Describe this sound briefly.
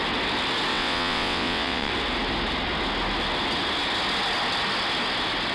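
Chiltern Railways diesel multiple unit running into the platform.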